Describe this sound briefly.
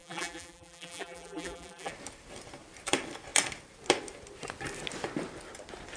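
Light clicks, taps and rattles of hands working on a bicycle's front wheel and brake.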